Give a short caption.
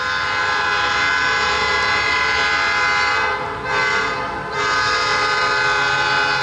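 Norfolk Southern SD40-2 diesel locomotive's air horn sounding the grade-crossing signal as the train approaches: long, long, short, long.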